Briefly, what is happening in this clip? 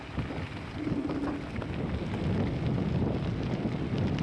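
Wind buffeting the microphone of a mountain bike riding fast downhill, mixed with tyre noise and rattling over a wet track.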